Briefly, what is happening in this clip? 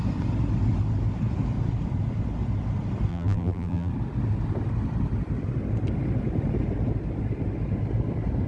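Steady low rumble of a moving road vehicle, with engine and tyre noise on the road, mixed with wind noise on the microphone.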